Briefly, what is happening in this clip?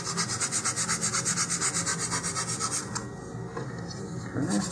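Fine sandpaper on a sanding block rubbing back and forth along the edge of a thin laser-cut wooden rocket fin, rounding it off. The strokes come quick and even in four runs.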